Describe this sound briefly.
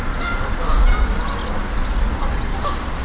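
Geese honking now and then, with brief higher bird chirps over a low rumble.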